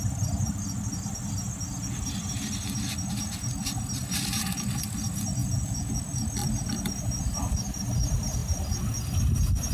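Insects calling in a steady, rapid pulsing trill, over a low rumbling noise that grows louder near the end.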